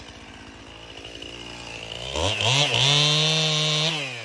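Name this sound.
chainsaw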